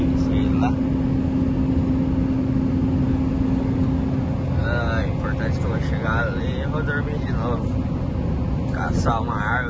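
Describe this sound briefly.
Truck cab noise while driving.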